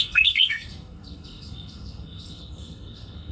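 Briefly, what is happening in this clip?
Red-whiskered bulbul singing.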